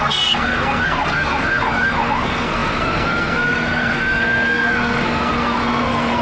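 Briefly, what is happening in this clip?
Emergency vehicle siren sounding in a parade, a slow wail rising and falling that switches to a fast yelp in stretches, over a steady low engine drone.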